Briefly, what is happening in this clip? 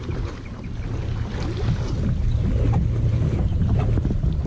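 Wind buffeting the microphone as a low rumble.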